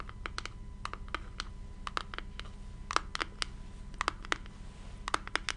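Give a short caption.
Fingers tapping on a small black hand-held object close to the microphone.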